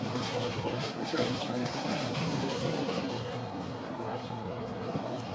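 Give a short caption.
Cabin noise of a Solaris Urbino 18 III Hybrid articulated city bus on the move.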